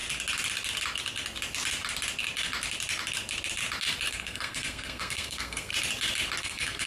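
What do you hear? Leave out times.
Fast, continuous typing on a mechanical keyboard with Gateron CJ linear switches, GMK Honor Dark keycaps and an FR4 half plate: a dense stream of crisp key clacks.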